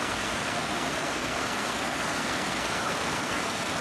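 Steady rush of water spilling over a low weir.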